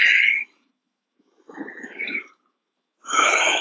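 A person's deep, audible breaths: a loud breath at the start, a softer one about two seconds in, and another loud one near the end.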